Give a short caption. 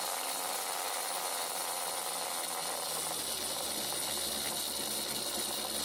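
Motor scooter's small engine buzzing as it rides along a gravel track, its pitch rising and falling with the throttle.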